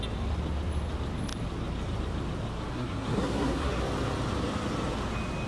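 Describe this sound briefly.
Street traffic: car engines running and road noise from passing vehicles, a steady rumble of city traffic.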